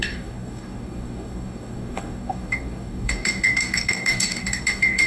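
Metal jigger clinking against the rim of a glass mixing glass: one ringing clink at the start, then from about three seconds in a quick run of clinks, roughly five a second, as thick pumpkin puree is knocked out of the jigger.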